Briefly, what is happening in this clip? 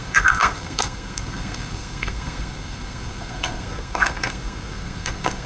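Scattered light clicks and taps from handling makeup pieces and a plastic eyeshadow pan over a glass dish.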